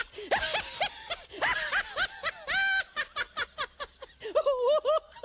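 A person laughing in rapid, high-pitched bursts of snickering and chuckling.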